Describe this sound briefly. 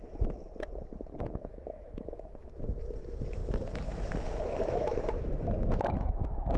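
Muffled underwater sound picked up by a camera held under the sea: low rumbling water movement with faint clicks.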